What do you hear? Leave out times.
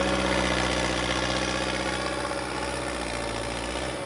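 Hindustan 60 tractor's diesel engine running steadily.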